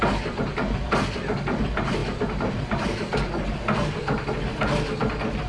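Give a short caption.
Steam winch engine running steadily.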